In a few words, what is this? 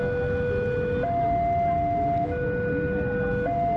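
level crossing alarm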